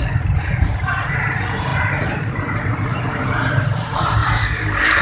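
Low, steady rumble of road traffic.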